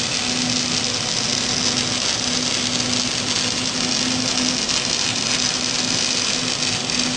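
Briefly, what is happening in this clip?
Robotic MIG welding arc running continuously on heavy steel plate: a steady sizzling hiss with a low buzz underneath.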